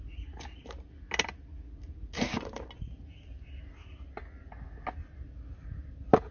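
Hand-operated press-type French fry cutter: a peeled raw potato forced through its steel blade grid, with scattered clicks from the press, a short crunching slice about two and a half seconds in, and a sharp knock near the end.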